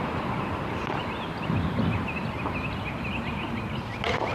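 Sharp knocks of plastic wiffle ball play: a single crack about half a second in, then a louder pair of cracks in quick succession near the end.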